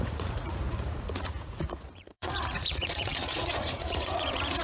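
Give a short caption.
Ducklings peeping: runs of short, high cheeps in quick succession, with gaps between the runs.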